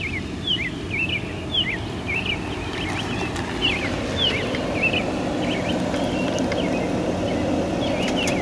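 A car driving slowly up a driveway, its engine and tyres a steady rumble that grows a little louder as it comes closer. Birds chirp over it, short quick calls repeated throughout.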